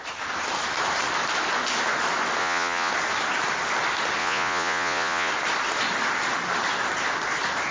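Audience applauding: the clapping starts right away, fills out within about a second, holds steady and begins to die down near the end.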